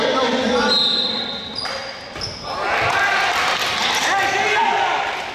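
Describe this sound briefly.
Basketball being dribbled on a hardwood gym floor during a game, with players and spectators shouting and brief high squeaks scattered throughout, all echoing in a large gym.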